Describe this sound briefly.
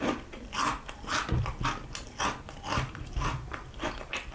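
Crunching and chewing of mouthfuls of Oreo O's chocolate cereal rings in milk, a continuous run of crisp, irregular cracks as the rings are bitten down.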